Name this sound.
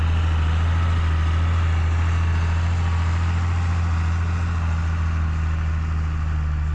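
vehicle engine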